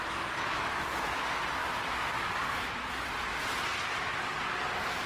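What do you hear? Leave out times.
Steady multi-lane motorway traffic.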